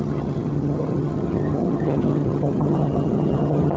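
Wooden rolling pin rolled over a wet strip of papyrus pith on a board, a low, steady rumble with a few faint clicks, pressing the water out of the strip.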